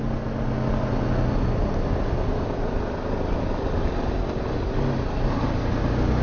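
Motorcycle engine running under way, with heavy wind noise over a helmet-mounted microphone. Near the end the engine pitch rises as the bike accelerates.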